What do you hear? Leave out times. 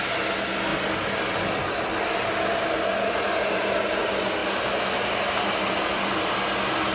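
CNC router running through its automatic tool-zeroing cycle: a steady machine hum.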